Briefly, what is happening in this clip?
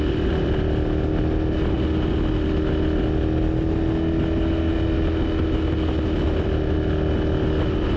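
Motorcycle engine running steadily at highway cruising speed, heard from the rider's seat behind the windscreen, over a constant rush of wind and road noise.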